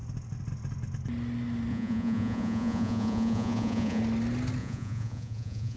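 Snowmobile engines running. About half a second in, a snowmobile drives past, its engine noise building and then fading, with a steady drone.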